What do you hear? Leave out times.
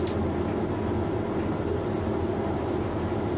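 Hoover Link X Care condenser dryer running mid-way through a Rapid 45 drying cycle: a steady hum and rumble from the turning drum, motor and fan, with a few faint clicks.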